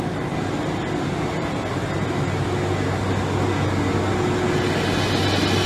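JR electric express train pulling out of the station: a steady low hum and rumble from its motors and wheels, growing a little louder toward the end as it gathers speed.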